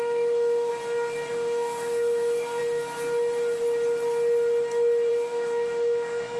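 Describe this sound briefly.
Sentry 3V8-H outdoor warning sirens sounding the steady alert signal: one held tone that swells and fades in loudness.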